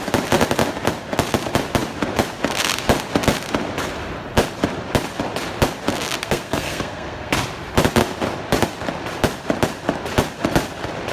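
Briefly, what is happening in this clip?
Aerial fireworks display.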